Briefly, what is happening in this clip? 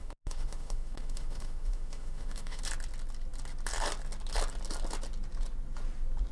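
Foil wrapper of a 2023 Bowman Chrome baseball card pack crinkling and tearing as it is opened by hand.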